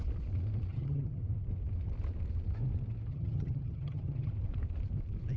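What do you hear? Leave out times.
Calibre Bossnut mountain bike rattling down a rocky track: tyres crunching over loose stones with frequent clicks and knocks from the bike, under a heavy, steady rumble of wind buffeting the camera microphone.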